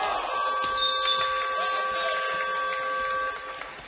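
Basketball scoreboard buzzer sounding a steady, loud multi-tone blare for about three seconds as the game clock runs out, marking the end of the period. It stops abruptly near the end.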